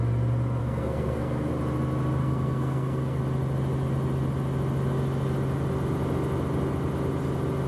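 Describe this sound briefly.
Robinson R44 helicopter's six-cylinder Lycoming piston engine and rotor running, heard from inside the cabin.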